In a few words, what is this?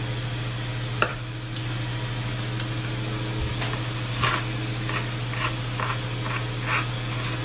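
metal tool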